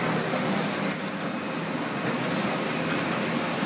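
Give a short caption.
Industrial paper-handling machine with a conveyor carrying stacks of paper, running with a steady mechanical noise.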